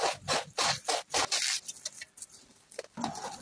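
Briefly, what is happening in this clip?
Hands mixing and kneading raw ground beef with spices and dry breadcrumbs in a baking tray: a run of short, irregular wet smacks and crackles.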